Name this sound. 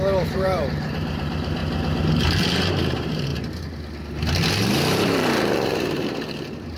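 car exhaust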